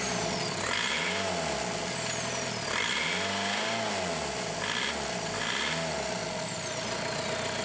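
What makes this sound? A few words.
diesel engine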